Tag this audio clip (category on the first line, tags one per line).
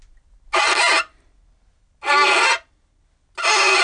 Sound effects > Objects / House appliances
bowed
violin
strings
fiddle